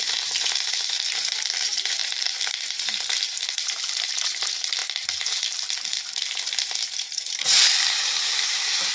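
Food sizzling and crackling in hot oil, with a sudden louder surge of sizzling nearly seven and a half seconds in.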